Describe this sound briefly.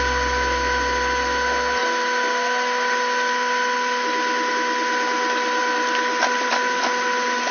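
Industrial sewing machine running with a steady mechanical hum.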